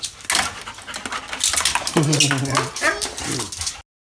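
A dog vocalizing in a drawn-out, whine-like call about halfway through, then a shorter falling call near the end. A few sharp knocks come before it.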